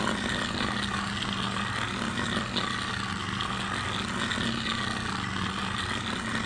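HexBug Mouse robotic cat toy's small motor running steadily as the mouse scurries around inside a hollow plastic circular track toy.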